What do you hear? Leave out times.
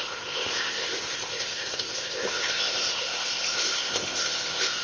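Chuck roast searing in hot fat in an enameled cast-iron Dutch oven: a steady sizzle as the meat is turned over with metal tongs.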